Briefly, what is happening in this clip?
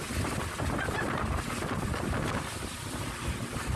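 Speedboat under way: wind buffeting the microphone over the drone of the boat's motor, with irregular thumps as the hull slaps the chop.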